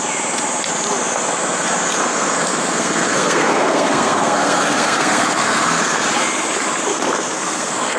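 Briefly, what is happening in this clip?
Outdoor ambience: a steady high-pitched insect drone that wavers up and down in a slow regular pulse.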